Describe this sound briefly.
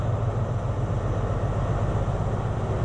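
A High Speed Train's Class 43 diesel power car runs by with a steady deep engine drone.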